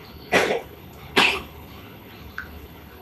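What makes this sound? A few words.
cough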